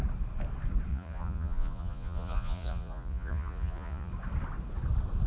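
Gusty wind buffeting the microphone in a low, uneven rumble. A thin, steady high whine fades in and out over it, rising about one and a half seconds in and again near the end.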